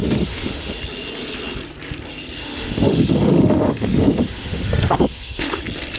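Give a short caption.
Mountain bike's rear freehub ratcheting while the rider coasts down a dirt and rock trail, over steady tyre and trail rumble.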